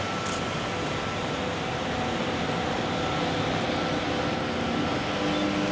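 Class 363 electric locomotive approaching slowly: a steady hum and whine from its electrical equipment, with several held tones. A lower tone comes in about five seconds in and the sound grows a little louder as it nears.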